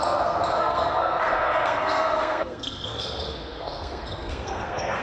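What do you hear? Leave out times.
Live sound of a basketball game in a large, nearly empty hall: the ball bouncing on the hardwood court, with players' and coaches' voices calling out and echoing.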